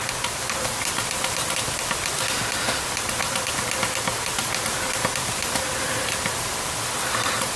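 BlackBerry Storm's SurePress touchscreen clicking under the thumbs as each key is pressed in typing: a quick, uneven run of sharp clicks, several a second, thinning out near the end.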